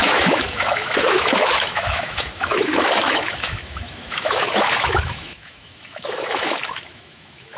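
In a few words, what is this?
footsteps in water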